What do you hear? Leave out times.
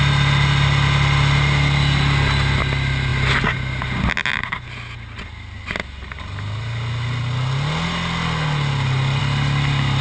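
ATV engine running under throttle on sand, its pitch rising and falling as it revs up and eases off several times.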